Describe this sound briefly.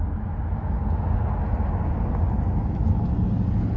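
Wind rushing through an open car window and road noise of the moving car, heard from inside the cabin.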